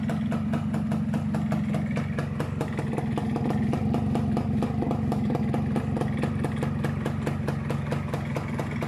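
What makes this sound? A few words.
motorcycle engine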